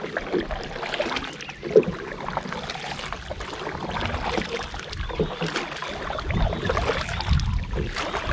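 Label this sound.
kayak paddle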